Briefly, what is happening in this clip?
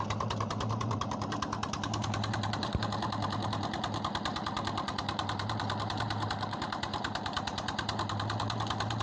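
JD 25 HP single-cylinder diesel engine (1115 type) running steadily under load, a fast even knocking beat from its exhaust as it belt-drives a water pump.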